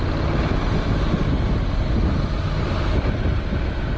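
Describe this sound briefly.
Honda NC700X's parallel-twin engine running steadily while the bike is ridden along, heard through an on-board camera microphone with wind noise on it.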